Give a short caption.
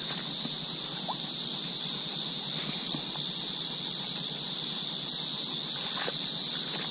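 Cicadas droning in a steady, high-pitched chorus with a fast pulsing buzz, and a few faint clicks.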